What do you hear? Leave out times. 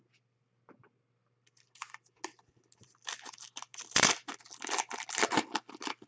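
Foil trading-card pack being torn open and its wrapper crinkled, after a little light rustling of cards.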